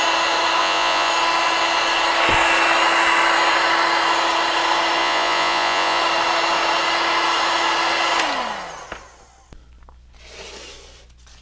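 Electric heat gun blowing hot air onto the top of a soy wax candle to melt its surface: a steady rush of air with a steady fan hum, and a brief click about two and a half seconds in. About eight and a half seconds in it is switched off and its fan winds down, falling in pitch, leaving only faint handling sounds.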